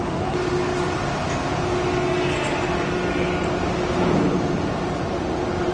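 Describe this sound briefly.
Steady machinery drone on the enclosed car deck of a ro-ro passenger ferry, with a constant hum held throughout.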